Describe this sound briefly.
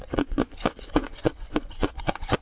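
Ice being bitten and chewed close to a clip-on microphone: a steady run of many sharp crunches and cracks.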